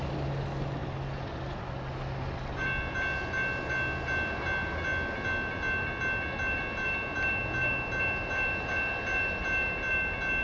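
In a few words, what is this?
crossing bell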